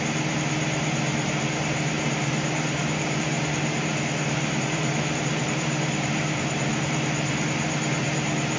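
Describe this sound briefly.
Desktop computer's cooling fans and drive running with a steady hum and hiss.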